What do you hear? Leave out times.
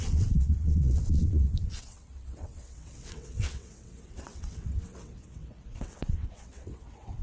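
Gusty low rumble of wind on the microphone, with footsteps and rustling in dry fallen leaves.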